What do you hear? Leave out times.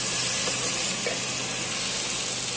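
Tomato-and-pepper sauce with onions sizzling as it fries in hot oil in a pan, stirred with a wooden spoon.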